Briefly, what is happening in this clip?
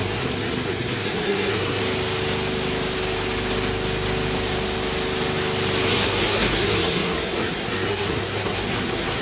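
Steady hiss with a constant hum underneath: the background noise of an old film transfer.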